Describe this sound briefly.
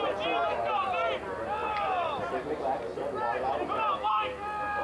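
Several men's voices talking and calling out over one another: football players and coaches chattering along the sideline.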